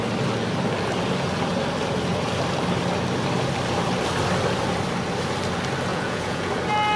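A motor cruiser's engine running at low speed, with water and wind noise. About six and a half seconds in comes a short horn toot, under a second long.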